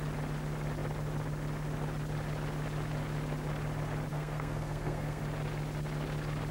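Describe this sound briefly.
Steady electrical hum with evenly spaced overtones over a layer of hiss, the background noise of an old film soundtrack. It is unchanging.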